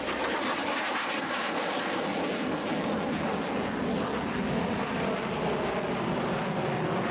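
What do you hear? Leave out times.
An F-35A Lightning II's Pratt & Whitney F135 jet engine running at high power as the jet climbs steeply overhead. It is a loud, steady roar with a crackling rasp through it.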